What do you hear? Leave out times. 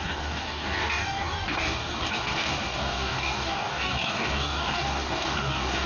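Kubota M6040 tractor's diesel engine running steadily under load as its front blade pushes soil and it drags a disc harrow, with frequent sharp clanks and rattles over the engine.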